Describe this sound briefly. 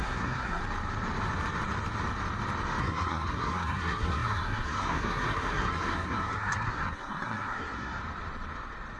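Go-kart engine running at racing speed, its pitch rising and falling with the throttle through the corners, over a steady low rumble.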